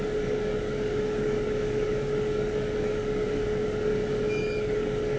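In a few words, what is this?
bench equipment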